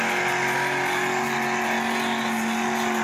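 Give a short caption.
Lifted Ford Super Duty pickup's engine held at high revs, a steady loud note with small dips, as its big tires churn through deep mud.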